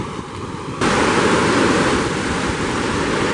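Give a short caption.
Steady rush of river water spilling over a two-step low-head dam, mixed with wind noise on the microphone.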